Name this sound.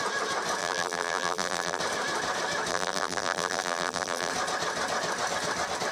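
tractor engine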